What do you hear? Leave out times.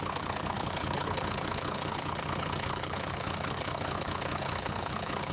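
Iseki 8020 compact tractor's diesel engine idling steadily.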